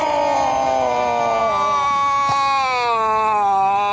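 A man's long cry of pain as a fish hook is pushed through his cheek: one unbroken wail whose pitch slowly sinks.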